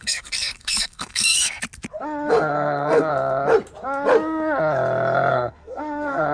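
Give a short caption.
A series of different animal calls, cut one after another.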